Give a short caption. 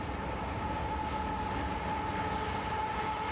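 BNSF diesel freight locomotives sounding a long, steady air-horn chord while a double-stack intermodal train approaches and passes, with engine and wheel rumble throughout.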